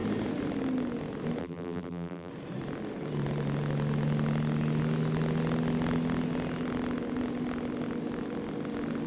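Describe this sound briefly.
Recovery truck engine running under load as the truck drives, heard loudly in the cab.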